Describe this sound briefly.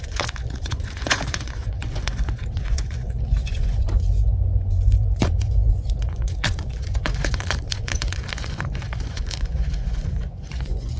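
Soft gym chalk blocks crushed and squeezed by hand: irregular sharp crunches and snaps as chunks break, with a powdery crumbling rustle in between.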